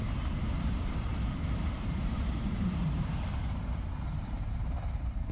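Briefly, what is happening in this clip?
Train passing at speed.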